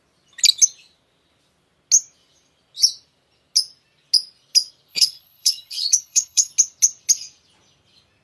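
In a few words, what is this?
parrot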